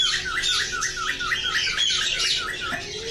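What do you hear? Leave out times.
Caged pet birds chirping and squawking in fast, evenly repeated trills, phrase after phrase with short breaks between. A few dull low thumps come in between.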